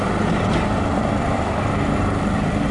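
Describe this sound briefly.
Melbourne D1-class Combino tram running past on ballasted track.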